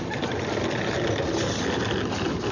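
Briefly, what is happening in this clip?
Hard wheels of a rolling suitcase rattling steadily over stone paving.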